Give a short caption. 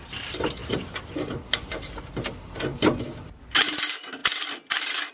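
Metal clinks and rattles of tools and exhaust parts being handled.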